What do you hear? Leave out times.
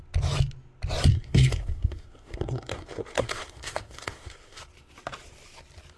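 Plastic wrapping being torn and crinkled off a cardboard trading-card box, with the box rubbing and knocking as it is handled.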